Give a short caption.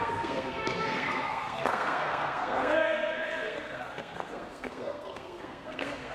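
Voices talking, echoing in a large indoor hall, with several dull thuds of a hard cricket ball bouncing on the matting and striking the bat.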